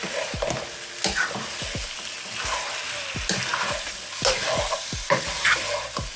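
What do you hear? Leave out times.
A spatula scraping and tapping against a nonstick skillet in irregular strokes, turning fried pieces through thick sauce that sizzles underneath.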